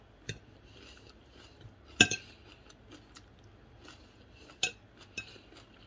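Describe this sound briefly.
Close-up chewing and mouth sounds of someone eating chicken by hand, with scattered small clicks.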